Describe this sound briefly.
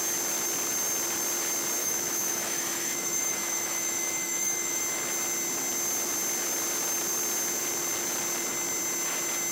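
Electric motor and pusher propeller of an EasyStar RC plane running at a steady high-pitched whine in flight, heard loudly from a camera mounted on the plane itself. Rushing wind noise from the airflow runs underneath.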